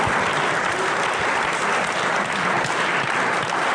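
Audience applauding, dense clapping at a steady level.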